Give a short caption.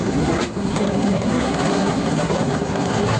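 The engine of a narrow-gauge rail vehicle running steadily as it pushes a loaded wagon slowly along rough track, with scattered clicks and knocks from the wheels and load.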